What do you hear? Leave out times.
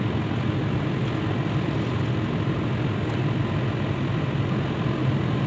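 Steady rushing noise of a pot of pork nilaga broth boiling on the stove.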